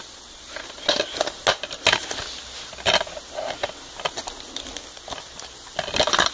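Plastic DVD cases being handled and opened: a series of sharp clicks and clatters, with a denser cluster near the end.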